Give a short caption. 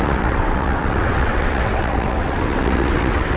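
Electric kick scooter ride: steady wind and road rumble on the mounted camera's microphone.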